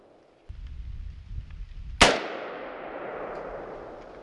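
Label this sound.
rifle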